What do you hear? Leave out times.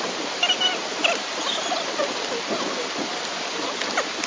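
Steady hiss of water, such as rain or a forest stream.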